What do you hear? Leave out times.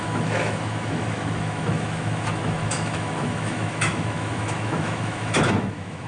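Heavy diesel engine idling steadily on a Cat tracked hydraulic excavator.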